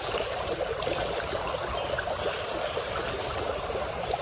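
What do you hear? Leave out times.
Outdoor nature ambience: a steady high insect drone over the faint rush of running water, with a few sharp clicks.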